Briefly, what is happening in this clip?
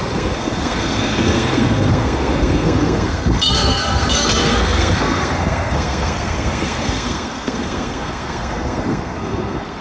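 Cars driving over a level crossing as its barriers go up, tyres rumbling past in two swells.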